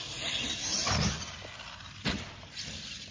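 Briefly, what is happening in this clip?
Arrma Talion RC buggy running over rough ground.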